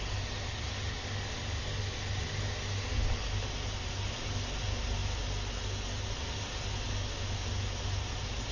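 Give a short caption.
Gas stove burner on a high flame under a small saucepan of water and black tea dust at a rolling boil: a steady low rumble with a bubbling hiss over it.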